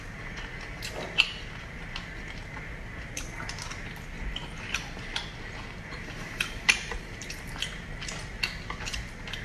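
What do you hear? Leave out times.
Mukbang eating sounds: chewing and wet mouth clicks of raw salmon sashimi, with wooden chopsticks tapping a glass dipping bowl. Many sharp, irregular clicks, with a faint steady high tone underneath.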